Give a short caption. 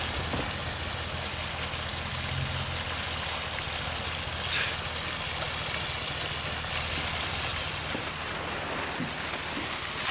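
Water pouring over the edge of a tarp-lined pickup truck bed and splashing onto the ground in a steady rush, as the bed is drained.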